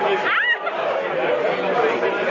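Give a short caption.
Crowd chatter: many people talking at once in a large room.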